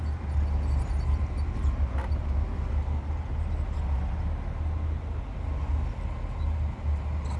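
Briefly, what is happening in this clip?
Heavy diesel machinery running: a steady, loud low rumble with a faint whine above it and a few light knocks.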